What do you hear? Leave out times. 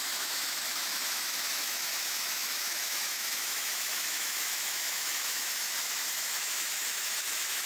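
Small waterfall pouring over rocks, its water rushing steadily and loudly.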